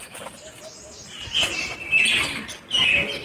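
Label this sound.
bird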